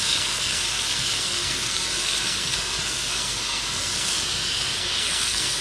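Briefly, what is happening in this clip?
Chopped Swiss chard stems sizzling in a stainless steel skillet, stirred now and then with a spatula, over the steady hum of a range-hood vent fan.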